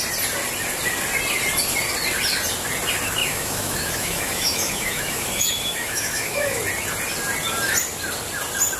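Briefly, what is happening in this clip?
Many caged white-rumped shamas (murai batu) singing against each other at once: a dense, unbroken tangle of overlapping whistles, trills and chirps.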